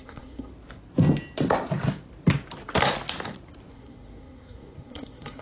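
Knocks of cosmetics being handled, then a few short hisses from a handheld spray bottle misted at the face about three seconds in.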